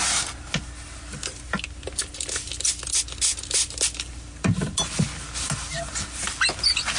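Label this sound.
paper towel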